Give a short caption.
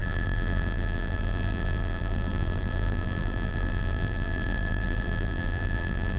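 Helicopter in flight heard from inside its cabin: a loud, steady engine and rotor drone with a steady high whine running above it.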